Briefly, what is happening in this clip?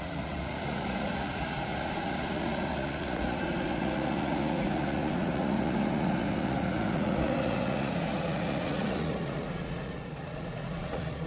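Fendt tractor's diesel engine working under load as it drives a front-mounted silage blade through chopped grass silage. The engine note rises and falls steadily.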